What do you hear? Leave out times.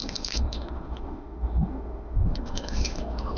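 Crackling, crinkling clicks as a smartphone battery and its packing are pried and handled to work it loose.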